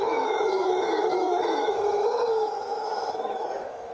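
Mantled howler monkey howling: one long, loud, rough call that fades over the last second or so and stops shortly before the end.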